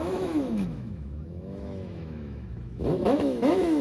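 An engine revved hard in repeated blips, its pitch shooting up and dropping back: one rev at the start, a slower, quieter rise and fall in the middle, then quick louder blips about twice a second near the end.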